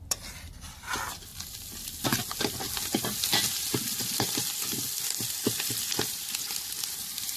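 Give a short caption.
Sliced onions sizzling in hot oil in a large aluminium pot, with a metal ladle scraping and clicking against the pot as they are stirred.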